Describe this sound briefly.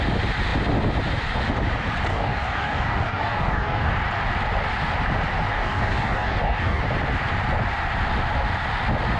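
Steady wind rush buffeting the microphone of a road bike ridden at race speed.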